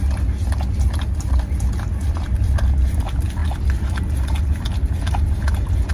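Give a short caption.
A dog licking at a frozen ice-cream dog treat: a rapid, irregular run of wet tongue clicks and slurps over a steady low hum.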